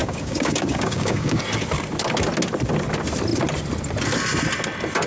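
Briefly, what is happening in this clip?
Raindrops striking a car's roof and windshield, heard from inside the car as steady irregular tapping.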